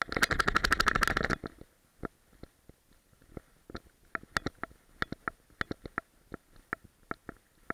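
Dog-back action camera mount rattling in a fast, loud run of clicks for about a second, then knocking irregularly as a Boston Terrier moves about carrying a chew stick.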